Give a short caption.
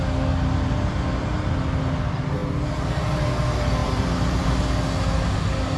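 Large diesel crawler excavators, a Cat 335 and Volvos, working: a steady engine drone with a hydraulic whine that rises and falls slightly as they dig.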